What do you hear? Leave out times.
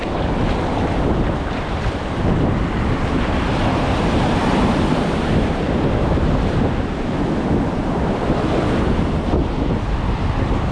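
Ocean surf breaking and washing up the sand, a steady rushing wash, with wind buffeting the camera's microphone.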